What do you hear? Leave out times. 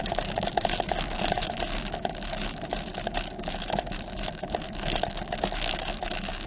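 Bicycle tyres rolling over a gravel road, a steady rumbling hiss with many small clicks and rattles from the bike jolting over stones, picked up by a camera mounted on the handlebars.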